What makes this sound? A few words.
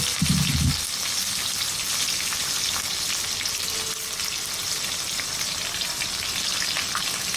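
frying onions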